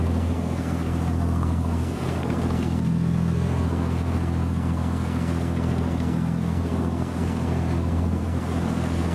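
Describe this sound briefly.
A boat's inboard engine running steadily under way, an even low drone.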